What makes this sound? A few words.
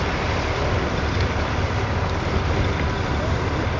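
engine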